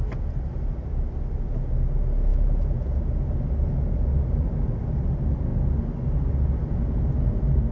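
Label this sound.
car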